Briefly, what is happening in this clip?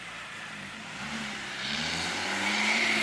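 Off-road jeep engine revving hard over dirt mounds.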